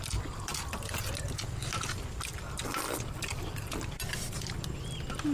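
People eating with spoons from a metal bowl: scattered sharp clicks and taps of spoons and chewing, with a longer scraping noise about two and a half seconds in.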